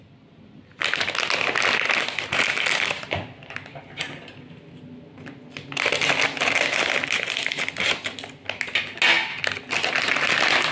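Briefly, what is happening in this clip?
Plastic snack wrappers crinkling in repeated bursts with short pauses: a Deka Crepes multipack bag being emptied.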